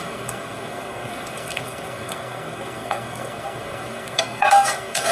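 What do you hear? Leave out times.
Tableware being handled and set down: scattered light clicks.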